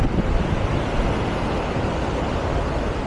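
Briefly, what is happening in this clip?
Muddy river water rushing through open concrete dam spillway gates: a loud, steady roar of churning water, with some wind buffeting the microphone.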